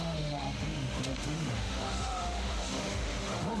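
A steady low engine rumble, with people's voices over it that rise and fall in pitch.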